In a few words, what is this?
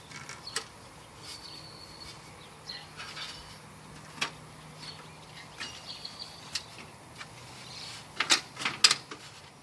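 skirting panels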